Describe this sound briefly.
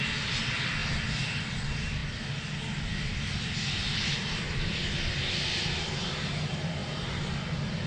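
Cessna Citation 560 business jet's twin turbofan engines whining at taxi power.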